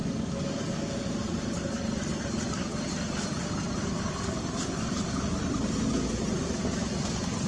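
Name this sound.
traffic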